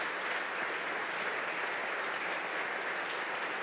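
A large audience of legislators applauding steadily, many claps blending into one even sound.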